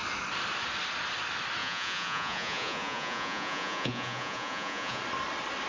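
Cutting torch cutting a steel pipe, a steady loud hiss, with a single sharp metal knock about three and a half seconds in.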